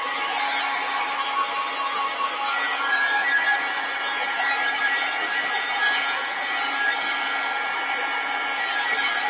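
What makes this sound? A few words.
heat gun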